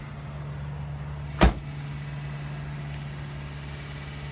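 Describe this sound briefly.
Subaru Sambar kei truck's small four-cylinder engine idling steadily.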